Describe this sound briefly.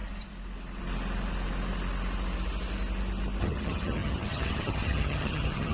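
Truck engine and road noise heard from inside the moving cab, a loud steady rumble.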